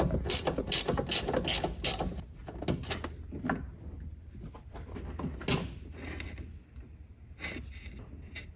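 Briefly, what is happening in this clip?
Ratchet wrench clicking as T30 Torx screws holding a plastic coolant line are backed out.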